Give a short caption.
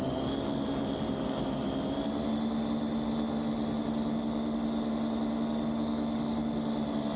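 Vittorazi Cosmos 300 two-stroke engine and three-blade propeller of a paramotor trike running steadily in flight.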